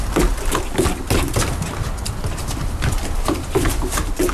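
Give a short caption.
Footsteps and a toy poodle puppy's paws on a wooden deck: a quick, irregular run of taps and knocks on the boards as a person in sneakers steps about and the puppy scampers around.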